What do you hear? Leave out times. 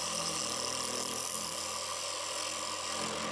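Gouge cutting the face of a spinning Korean zelkova plate on a wood lathe: a steady, loud hissing scrape with a ringing whine.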